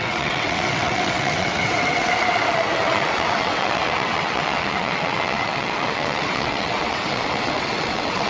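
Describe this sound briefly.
Electric freight container train with container flat wagons passing at speed, its wheels running over the rails.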